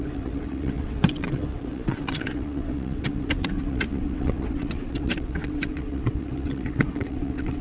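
Scattered clicks and knocks of an OBD scan tool's cable and plug being handled and connected under a car's dashboard, over a steady low hum.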